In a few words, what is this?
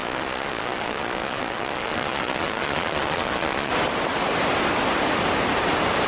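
river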